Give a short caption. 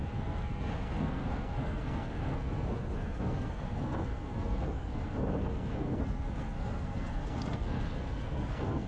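Steady, loud wind rumble buffeting the microphone of a camera moving at bicycle-race speed.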